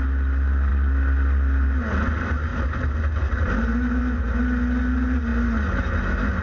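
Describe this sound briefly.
Twin-cylinder engine of a 2015 Polaris RZR XP 1000 side-by-side being driven hard on a dirt track. The revs climb, hold steady.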